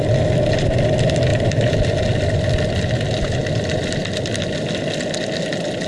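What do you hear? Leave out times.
Underwater noise picked up through a speargun-mounted camera.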